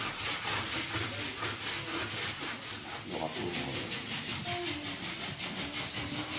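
Rapid, even back-and-forth scraping by hand, about five strokes a second, from hand-tool work on a stained-glass panel.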